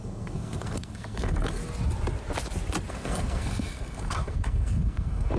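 Knocks, clunks and rustling as people climb out of a parked car through its open door, over low rumbling handling noise.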